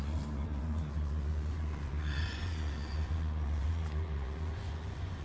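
Steady low rumble of a moving car's engine and tyres, heard inside the cabin.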